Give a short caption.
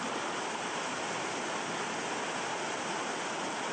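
Floodwater of a stream swollen by torrential rain, rushing and churning as a steady, dense noise.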